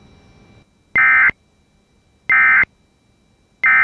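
Emergency Alert System End of Message: three short bursts of screechy two-tone data, each well under half a second and about a second and a half apart, marking the close of the alert.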